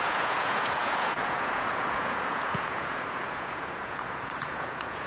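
Outdoor football-pitch ambience: a steady hiss that drops off abruptly about a second in, then a few sharp knocks near the end.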